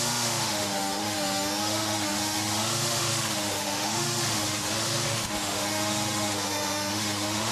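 Echo SRM-225 string trimmer's two-stroke engine running at high throttle while the line cuts tall, thick grass. The engine pitch wavers a little as it works, over a steady high hiss.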